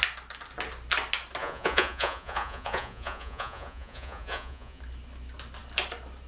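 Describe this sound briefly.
Hands unwrapping and prying open a plastic toy capsule: irregular sharp clicks and crinkles of plastic wrap and hard plastic.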